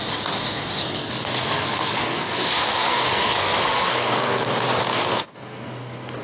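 Scallion and ginger sizzling in hot oil in a wok, with a few light clicks of the metal spatula. About two and a half seconds in, cooking wine and boiling water are poured onto the fried hairtail fish, a louder rush of pouring and hissing. Near the end it cuts suddenly to a quieter, steady bubbling of the lidded wok stewing, with a low hum.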